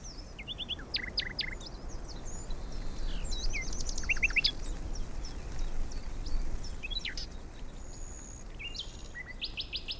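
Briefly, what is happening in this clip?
Birds singing.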